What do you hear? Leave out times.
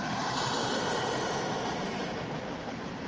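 Freight train cars rolling past close by.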